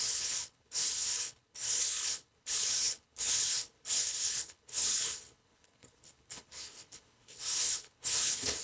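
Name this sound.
hairbrush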